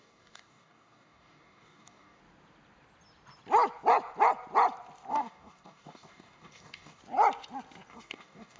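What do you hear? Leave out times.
Border collie barking.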